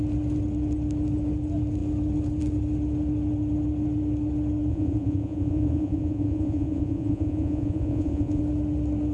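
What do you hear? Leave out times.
Hino Selega coach (QRG-RU1ASCA) running at a steady pace: a constant droning tone over engine and road rumble, with no change in speed.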